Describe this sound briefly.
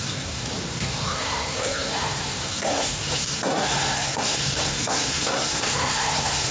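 Sliced red onions sizzling in hot oil in a non-stick frying pan as a spatula stirs them, with sharp knocks and scrapes of the spatula against the pan.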